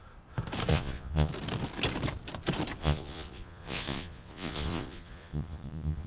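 Rapid, irregular knocks and clatter on the aluminum hull and seat of a jon boat as gear and a caught northern pike are handled, dying down about five seconds in, over a low wind rumble on the microphone.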